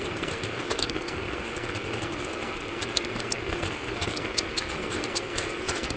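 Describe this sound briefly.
Snap-off utility knife blade shaving wood and graphite from a pencil tip.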